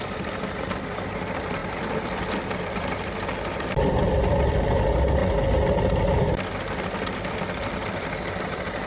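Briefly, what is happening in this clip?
Motor-driven cast-iron meat grinder running steadily.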